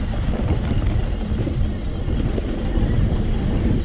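Wind buffeting the camera microphone on a mountain bike descent, over the rumble of knobby tyres rolling on a dirt trail, with an occasional knock from the bike.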